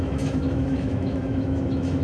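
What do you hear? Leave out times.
Steady drive noise inside a city bus in motion: a constant hum and low rumble from the bus's drivetrain and road.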